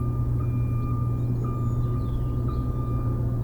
Sounds of the Night - 2, Malvern, UK
This recording starts at 2 am on a busy night with workmen removing the stage after a show, traffic, dogs, voices, muntjac, trucks, jets and alarms. The mics are on the roof again facing east into the wind towards the Severn Valley with the slope of the land and the breeze bringing the sounds up from below. Recorded in real time by laying the mics on the roof which is angled at 45 degrees. This seems to exaggerate the stereo image and boost the audio maybe by adding reflected sound. The red marker on the map is on the area where most of the sounds originate.
MixPre 6 II with 2 Sennheiser MKH 8020s in a home made wind jammer.